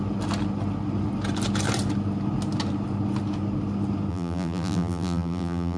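Silicone basting brush dabbing and dragging across glazed chicken wings on crinkled aluminium foil: scattered soft foil crinkles and small taps, loudest in a cluster about two seconds in. A steady low electrical hum runs underneath.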